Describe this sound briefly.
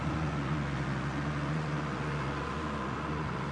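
Air compressor for a sandblaster running steadily: a constant motor hum over a hiss of air, its pitch drifting slightly.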